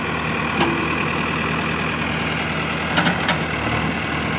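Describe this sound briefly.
JCB 3DX backhoe loader's diesel engine running steadily while the backhoe digs, with several sharp knocks scattered through.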